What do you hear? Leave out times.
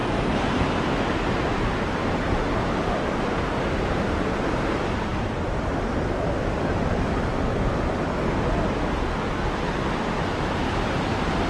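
Small ocean waves breaking and washing up over the sand in a steady surf wash.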